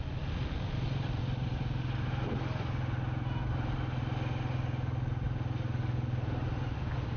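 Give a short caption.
Motorcycle engine running steadily while riding along a road, with wind and road noise.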